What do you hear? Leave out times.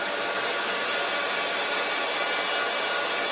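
Handheld craft heat gun blowing steadily on a paper tag to dry sprayed ink, a constant rush of air with a thin steady whine.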